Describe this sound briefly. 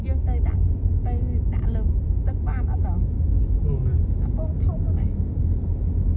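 Steady low rumble of a car driving along a paved road, with people talking on and off over it.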